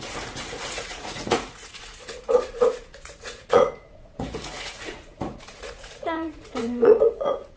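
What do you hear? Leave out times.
Wrapped Raffaello candies handled and dropped into glass jars. Their wrappers and packaging crinkle, with a few sharp knocks and clinks as candies land against the glass.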